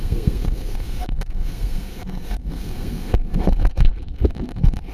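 Muffled low rumble of water against a submerged waterproof camera's microphone, with a run of knocks and bumps on the housing about three to four and a half seconds in.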